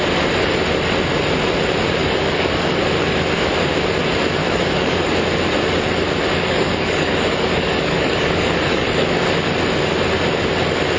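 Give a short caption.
Ultralight trike's engine and pusher propeller running in flight as a steady, unchanging drone, mixed with rushing air.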